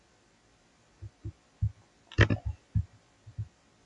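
Computer mouse clicks and soft taps on a desk: a scatter of short, low, irregular taps with one sharper click about two and a half seconds in.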